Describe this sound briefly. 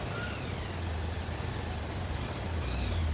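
Motorcycle engine running low under load as the bike is ridden through a shallow stony river, working free after getting stuck, with water rushing and splashing around the wheels.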